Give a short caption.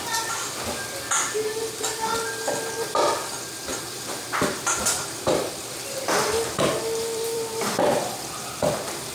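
Wooden pestle pounding boiled bananas into a mash in a stainless steel pot.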